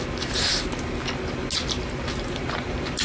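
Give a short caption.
Close-miked eating sounds: chewing and biting pan-grilled chicken, with many scattered sharp wet smacks and clicks of mouth and fingers. A faint steady hum runs underneath.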